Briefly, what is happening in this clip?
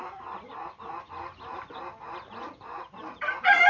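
Chicks peeping over and over while a Brahma mother hen clucks among them.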